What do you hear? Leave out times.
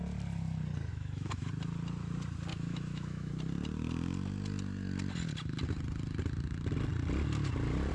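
Pit bike engine revving up and down as it is ridden hard, its pitch rising and falling with the throttle again and again.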